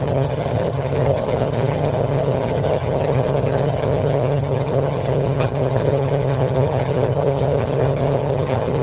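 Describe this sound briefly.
Niemeyer RS 640 twin-rotor hay rake at work behind a Deutz Agrotron 120 tractor: the rotors and tine arms turning with a steady mechanical rattle and the tines sweeping through cut grass, over the tractor's diesel engine running steadily. A few sharp clicks stand out now and then.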